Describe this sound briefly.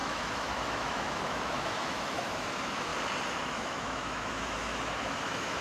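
Steady distant city traffic noise, an even hiss with no single event standing out.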